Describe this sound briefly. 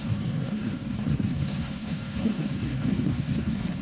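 Fluid extractor hissing steadily as it sucks the old oil out of a BMW X5's ATC45L transfer case.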